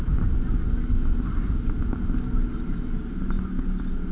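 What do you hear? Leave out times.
Cabin sound of a 2016 Toyota Tacoma driving slowly over a rough dirt trail: a steady low engine and drivetrain hum.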